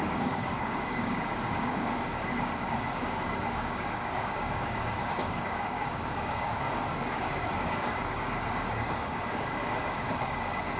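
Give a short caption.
A train running steadily at speed on rails.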